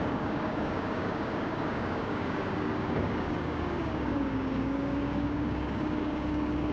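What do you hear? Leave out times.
Heavy diesel machinery running: a Komatsu hydraulic excavator and a compact track loader. The engine note dips and recovers several times as the hydraulics take load, with the excavator working to lift the loader out of a wet ditch where it is stuck.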